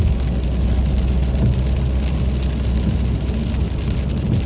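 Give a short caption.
Car driving on a wet road, heard from inside the cabin: a steady low engine and road hum with a light hiss of tyres on wet pavement.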